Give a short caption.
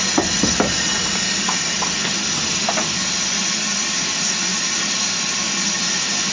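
Steam locomotive 41241, an LMS Ivatt Class 2MT 2-6-2 tank engine, blowing off steam at its safety valves: a loud, steady hiss with a few sharp knocks.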